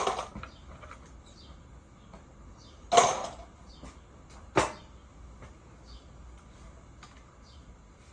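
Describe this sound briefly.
Hand tools and small gun parts knocked and set down on a wooden workbench while an old pellet gun is taken apart.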